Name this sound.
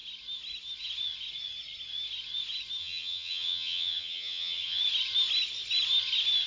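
birds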